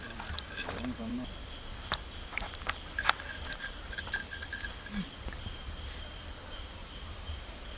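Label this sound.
insects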